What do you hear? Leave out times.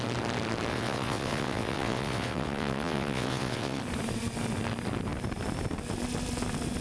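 A drone's motors and propellers heard through its own onboard camera. After two short beeps.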